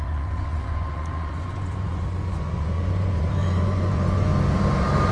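A vehicle's low engine rumble with a faint steady whine, growing steadily louder.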